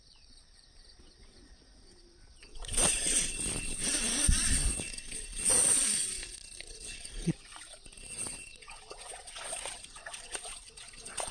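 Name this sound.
fish splashing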